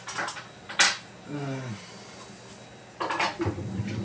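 Clicks and light clatter of small hard plastic objects, a handheld battery tester and AAA batteries, being handled and put away on a desk. There is a sharp click about a second in and a cluster of rattling clicks near the end.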